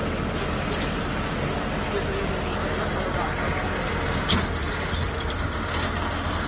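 Tractor engine running steadily with a low rumble, with one sharp knock about four seconds in.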